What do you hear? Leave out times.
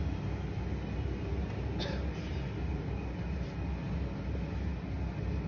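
Cattle feed mixer running, its paddles churning feed mash in the trough: a steady low machine drone with an even pulse.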